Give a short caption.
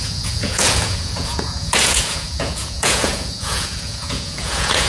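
Machete chopping fallen tree branches.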